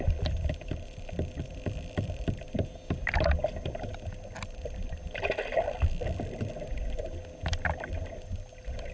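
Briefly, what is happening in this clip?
Muffled underwater sound picked up by a camera held below the surface: a low rumbling wash of moving water with scattered knocks and clicks, over a faint steady hum.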